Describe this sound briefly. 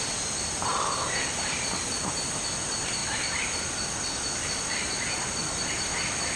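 Rainforest insect chorus: a steady high-pitched drone of several held tones.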